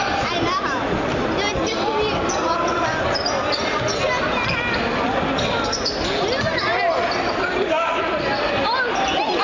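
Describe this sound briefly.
Basketball game sound in a crowded gymnasium: a steady hubbub of crowd voices with a ball dribbling on the hardwood floor.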